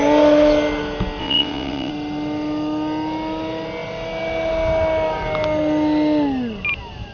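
Electric motor and propeller of an E-flite Carbon-Z Cub SS 2.1 m RC airplane whining in flight. The pitch rises right at the start, holds steady for several seconds, then drops and fades about seven seconds in.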